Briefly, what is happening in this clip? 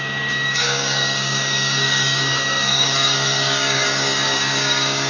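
SawStop cabinet table saw running at full speed with a steady whine.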